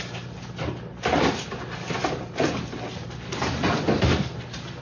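Kitchen handling clatter: irregular knocks and rustles of containers and utensils being moved on a counter, with one sharp, loud knock about four seconds in.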